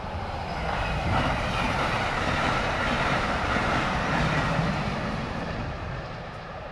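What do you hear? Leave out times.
Amtrak electric passenger train passing at speed.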